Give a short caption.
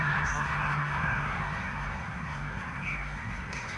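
Outdoor ambience.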